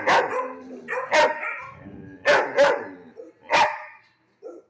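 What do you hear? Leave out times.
A dog barking: about six loud barks, mostly in quick pairs.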